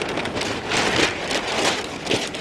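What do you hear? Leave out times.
Wrapping paper rustling and crinkling as it is handled and folded around a box, with many sharp crackles.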